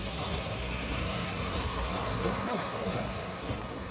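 Opel Astra F hatchback's petrol engine idling steadily as a low, even rumble, heard from beside the exhaust, with people talking nearby.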